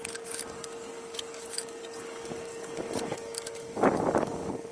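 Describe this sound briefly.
Galvanized steel square tubes being handled and laid out on a concrete floor: scattered light metallic clinks and knocks.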